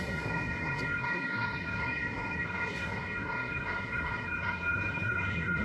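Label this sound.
crossing bell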